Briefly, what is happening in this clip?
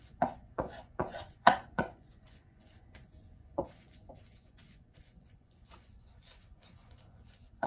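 Wooden spatula scraping and knocking against a nonstick frying pan as cooked ketchup rice is pushed out onto a plate, with scattered clatters of the pan.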